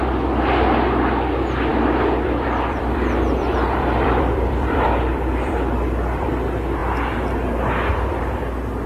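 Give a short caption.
Lockheed C-130 Hercules flying low overhead on its four Allison T56 turboprop engines.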